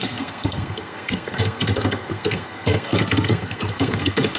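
Computer keyboard typing: a run of faint, irregular key clicks.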